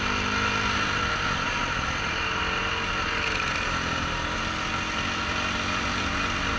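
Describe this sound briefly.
2016 KTM 350 EXC-F's single-cylinder four-stroke engine being ridden on a dirt trail. Its revs rise and fall again and again as the rider works the throttle.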